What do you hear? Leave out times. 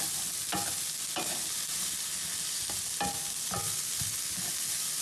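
Sliced carrots and broccoli sizzling in oil in a frying pan.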